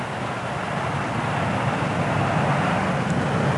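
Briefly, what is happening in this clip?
An airliner passing low overhead.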